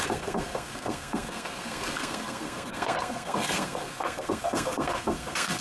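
Dry sawdust being scattered from a plastic bucket onto a wooden chicken-house floor: soft, irregular swishes and rustles, the loudest right at the start, with more about three seconds in and near the end.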